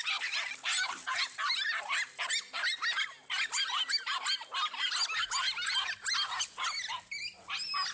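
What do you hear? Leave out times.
A pack of dogs yelping and barking almost without a break in a frenzied fight, many short high-pitched cries overlapping.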